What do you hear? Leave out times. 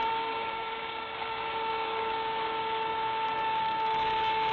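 Homemade CNC mill running, its spindle and small cutter machining a wooden board: a loud, steady whine over a hiss of cutting noise.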